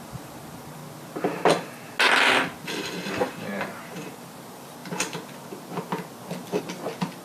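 A small wrench clinking and scraping against a nylock nut on a threaded rod while the nut is tightened on a plastic clamp assembly. A sharp click about one and a half seconds in, a louder scrape just after, then a run of small light clicks near the end.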